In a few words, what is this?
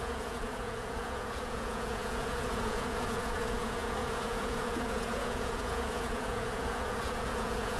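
bees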